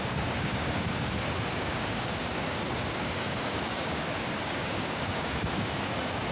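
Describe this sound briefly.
A tall, tiered waterfall about 65 m high in heavy flow, making a loud, steady rush of falling water with a deeper surge now and then.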